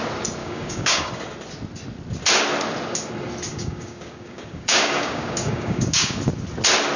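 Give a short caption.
M4-style scoped rifle fired at a slow, steady pace.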